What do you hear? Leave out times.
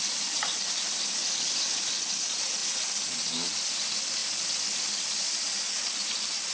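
Fat sizzling steadily on a Severin electric grill, an even hiss from the bacon and lard cooking on its glowing elements and drip tray below.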